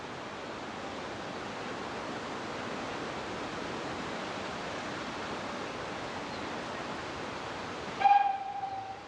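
A steady rushing noise, then near the end a short blast of a steam locomotive whistle lasting about a second, the loudest thing heard.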